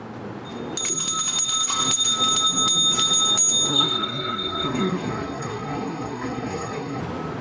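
A small handbell rung repeatedly for about three seconds, its bright ring dying away by about five and a half seconds in, signalling the start of the service. Under it is the shuffling of a congregation getting to its feet.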